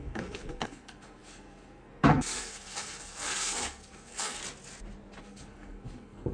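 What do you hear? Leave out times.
Handling noise of a drum kit being shifted: scattered knocks and clatter of drums and hardware, with stretches of rustling as a rug is spread on the floor, over a low steady hum.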